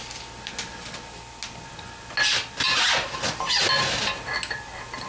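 Metal gears of a South Bend Heavy 10 lathe gearbox being worked onto their keyed shaft. A few faint clicks come first, then about two seconds of louder metal-on-metal scraping with short ringing clinks.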